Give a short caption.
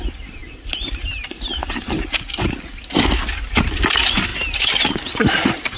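Birds chirping in the background.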